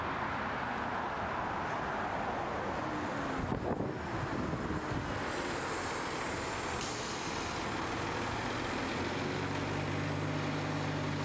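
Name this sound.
bus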